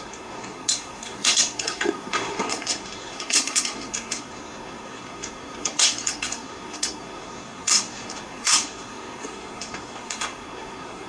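Metal clicks, clacks and rattles of a belt-fed machine gun being loaded by hand, the linked ammunition belt and the gun's parts knocking together at an irregular pace, with a few sharper clacks, the loudest about three-quarters through. A faint steady hum underneath.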